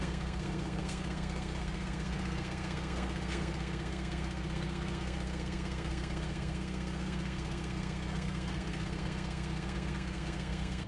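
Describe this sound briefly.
Ford E350 van engine idling steadily.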